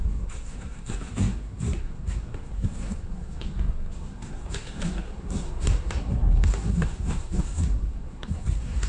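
Pencil drawing lines on folded paper in short, irregular scratchy strokes, with some rustling as the paper is shifted and turned.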